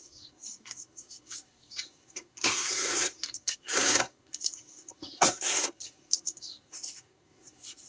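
Thread being drawn through the punched holes of card pages while sewing a coptic stitch binding. Three longer scrapes of thread sliding through the card come about two and a half, three and a half and five seconds in, among short scratches and rustles of the card being handled.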